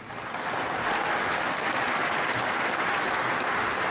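Audience applauding: many hands clapping together, building over the first second and then holding steady.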